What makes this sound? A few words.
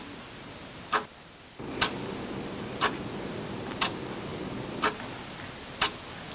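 clock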